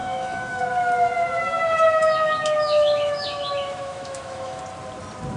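Outdoor warning sirens wailing, several long tones sinking slowly in pitch, over steady rain. A bird gives a quick run of chirps about halfway through.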